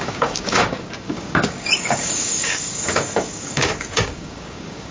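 A door being unlatched and swung open: a run of clicks and knocks from the handle and latch, a few brief squeaks, and a high hissing scrape as it opens.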